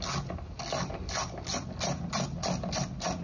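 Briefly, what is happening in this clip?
Ratcheting screwdriver with a T25 Torx bit clicking as it backs the cover screws out of a string trimmer's engine housing.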